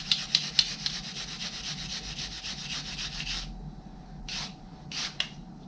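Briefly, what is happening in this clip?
Rust being rubbed off a small steel tool part by hand: fast, scratchy rubbing strokes in four bouts with short pauses between them.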